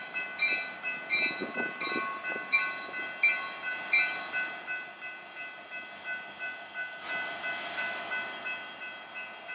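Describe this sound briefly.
Union Pacific freight train of diesel locomotives and hopper cars rolling through a grade crossing, its steel wheels rumbling on the rail, with the crossing's warning bell ringing.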